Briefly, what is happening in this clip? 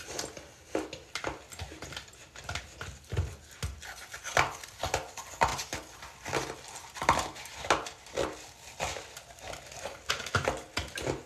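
Chunks of hardened baking soda crunching as they are bitten.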